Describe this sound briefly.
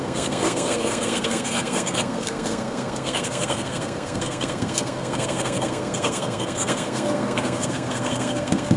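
Medium steel fountain pen nib scratching across notebook paper in quick runs of short strokes, hatching and writing, with brief pauses between runs. A nib with a little feedback: not the smoothest, not the scratchiest. A steady low hum sits underneath.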